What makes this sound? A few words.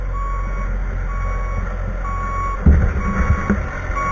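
backup alarm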